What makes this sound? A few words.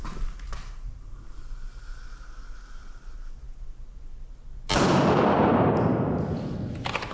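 gunshot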